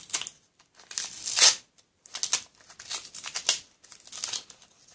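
Gift-wrapping paper crinkling and tearing as a wrapped present is worked open by hand, in a series of rustling bursts, the loudest about a second in. The wrapping is stubborn to open.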